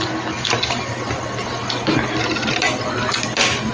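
Wet chewing and lip-smacking of a man eating a mouthful of rice by hand: a few separate sharp clicks, the loudest about three seconds in, over a faint steady low hum.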